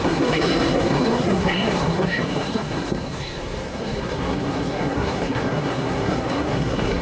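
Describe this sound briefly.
Sierra Railway No. 3 steam locomotive and its freight cars running by, the wheels clattering over the rail joints.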